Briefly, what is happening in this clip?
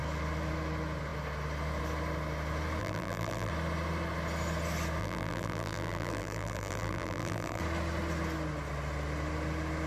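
BEML BD65 crawler bulldozer's diesel engine running hard while the blade pushes a pile of soil, its pitch dipping and recovering several times as it takes up the load.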